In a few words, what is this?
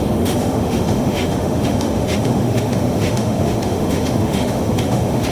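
clicking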